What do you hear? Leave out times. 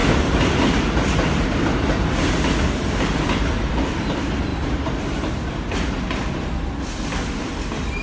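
R46 subway train pulling into an elevated station: a running rumble with wheels clattering over the rail joints.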